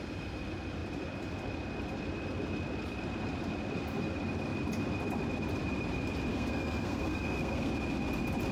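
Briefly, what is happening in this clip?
A pair of Class 20 diesel locomotives, English Electric eight-cylinder engines, rumbling as they draw in slowly and grow steadily louder as they come close. A steady high whistle sounds over the rumble throughout.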